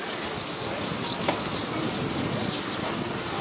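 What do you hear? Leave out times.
Bicycle riding over paving, heard from the bike itself: a steady noisy rush with small irregular rattles and clicks, and people's voices at times.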